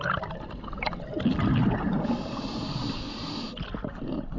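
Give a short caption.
Scuba diver breathing through a regulator underwater.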